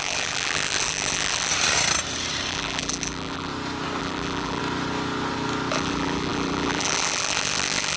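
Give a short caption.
Handheld jackhammer breaking into sandstone in long runs.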